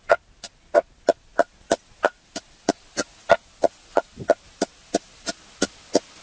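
Wooden pestle pounding an herb paste in a heavy mortar: steady knocks about three a second, some louder than others.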